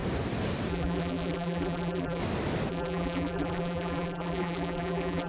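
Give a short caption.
Ocean surf breaking and washing over coastal rocks, a steady rush of noise.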